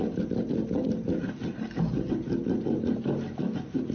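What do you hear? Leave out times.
Wooden pestle (sota) working in a kunda mortar, a quick, steady run of strokes grinding ingredients for sardai.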